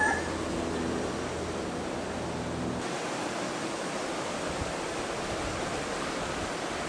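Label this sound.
rooster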